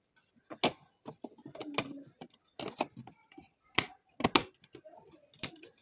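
Sharp plastic clicks and knocks at irregular intervals, about half a dozen, as a cassette is handled and pushed into the cassette door of a Sony FH-411R double cassette deck.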